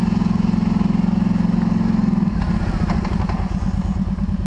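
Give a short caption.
Kawasaki ATV engine running steadily as it is ridden over a muddy trail.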